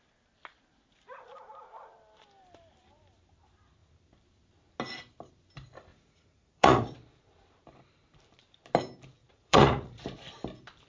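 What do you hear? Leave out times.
Cleaver chopping a raw whole chicken into pieces on a wooden chopping board.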